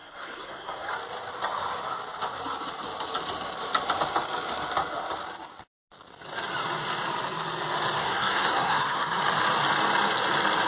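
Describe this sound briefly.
H0 scale model steam locomotive running along the track, its small electric motor and gearing whirring with a fine clicking rattle of wheels on the rails. The sound grows loudest as the locomotive passes close.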